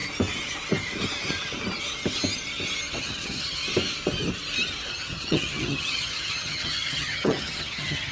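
A large flock of gulls calling over one another without a break, a dense chorus of high squealing cries. About a dozen short thumps close by stand out above it.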